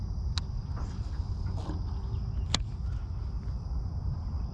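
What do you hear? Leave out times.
A steady high insect buzz, like crickets, over a low wind rumble on the microphone, with two sharp clicks.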